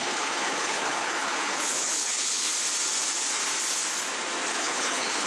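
Steady, even machinery noise of a hot-forging line at the roller table carrying a glowing billet, with no hammer blows. A hiss rises about one and a half seconds in and dies away about two seconds later.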